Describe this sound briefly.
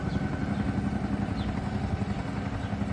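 Steady low rumble of outdoor city street noise.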